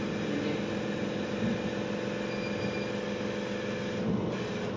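The B-020A 5-in-1 body-slimming machine running: a steady motor and pump hum, changing slightly about four seconds in.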